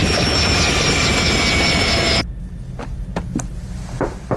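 Helicopter running close by on a ship's deck: a dense rush with a steady high whine over a rapid rotor beat. It cuts off sharply about halfway through, leaving a quiet room with a few light knocks and clicks.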